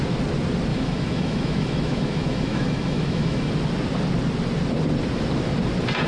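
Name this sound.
room tone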